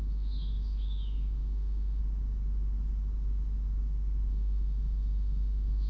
Utena, Lithuania, at electric substation
the place I always liked to capture. and finally it's here. good circumstances: very windy day blocks unwanted city's sounds. this is two part recording. the first part: I stand amongst the trees with conventional mics. the second part: contact mics and geophone is placed on metallic fence surrounding the electric substation. low frequencies throbbing everything...
Utenos rajono savivaldybė, Utenos apskritis, Lietuva